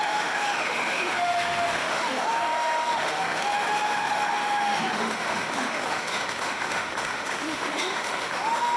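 Audience applauding steadily after a choir performance, with several held shouted cheers rising above the clapping.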